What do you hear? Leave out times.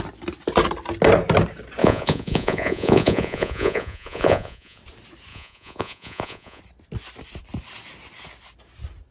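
Thick cardboard map tiles and punchboard sheets being handled, shuffled and set down in a cardboard game box.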